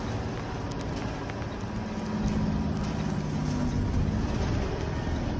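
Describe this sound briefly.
Cabin sound of a 2020 Thomas C2 school bus driving.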